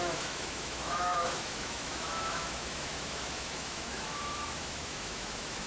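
A few faint, short pitched animal calls over quiet room tone. The clearest come right at the start and about a second in, with two fainter ones later.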